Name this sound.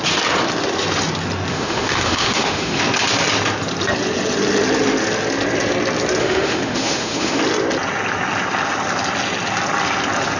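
frying pan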